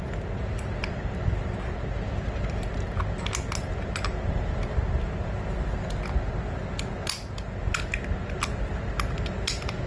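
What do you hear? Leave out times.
New sintered brake pads and a dirt bike's front brake caliper being handled and fitted together: scattered light metallic clicks and clinks as the pads and pad pins are seated, in a few small bunches, over a steady low hum.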